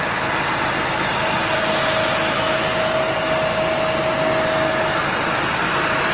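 Gulfstream II business jet's Rolls-Royce Spey turbofans running at taxi power: a steady jet rush with a steady whine that is loudest through the middle.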